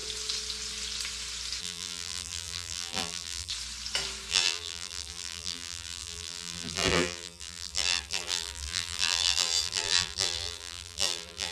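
Sliced sausage and red potatoes sizzling in butter and oil in a hot stainless steel wok, with metal tongs scraping and clinking against the pan as they are turned; the loudest clatter comes about seven seconds in.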